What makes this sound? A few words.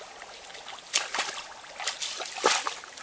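water splashing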